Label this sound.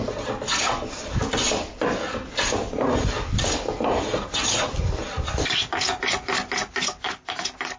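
hand plane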